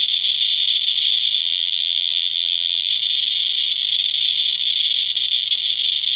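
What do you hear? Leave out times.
Geiger counter with a pancake probe held over a smoke detector's americium-241 button.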